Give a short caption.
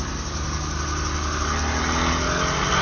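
Mercedes-AMG GT's twin-turbo 4.0-litre V8 running with a steady engine note.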